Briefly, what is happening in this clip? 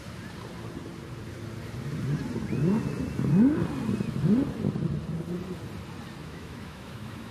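A passing motor vehicle accelerating.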